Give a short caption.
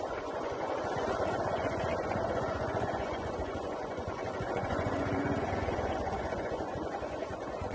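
Two-wheeler's engine running steadily while riding, with road and wind noise from the moving ride.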